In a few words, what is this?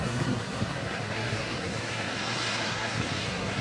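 aircraft engine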